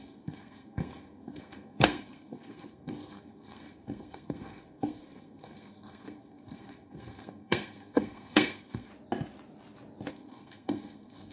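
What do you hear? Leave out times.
Minced meat for kefta meatballs being mixed by hand in a glass bowl.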